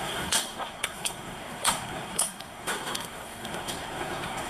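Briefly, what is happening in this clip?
Plastic pump dispenser of aloe vera gel being pressed over a metal spoon on a glass bowl.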